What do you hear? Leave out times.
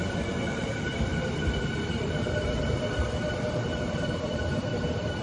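Tokyu Den-en-toshi Line electric commuter train pulling into the platform and braking.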